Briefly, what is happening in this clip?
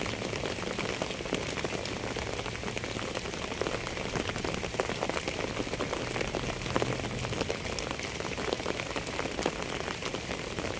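Steady rain falling: an even hiss of rain with many small individual drop taps mixed through it, holding at the same level throughout.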